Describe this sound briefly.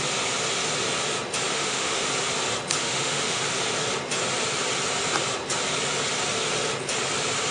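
Wide-format inkjet printer printing: a steady mechanical whir from the print head carriage sweeping back and forth.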